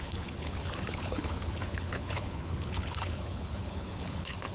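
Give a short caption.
Outdoor ambience: a steady low rumble of wind and moving water.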